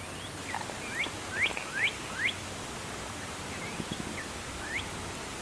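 A bird calling faintly: a quick series of short rising chirps about one and a half seconds in, then a few fainter ones a couple of seconds later, over quiet outdoor background.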